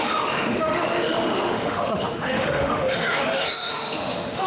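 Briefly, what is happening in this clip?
A basketball bouncing on a hardwood gym floor during live play, with crowd and player voices echoing in a large gym.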